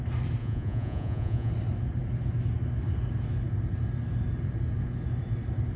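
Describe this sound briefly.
Steady low rumbling hum of the church's background room noise, unbroken and even in level, with a few faint soft sounds over it.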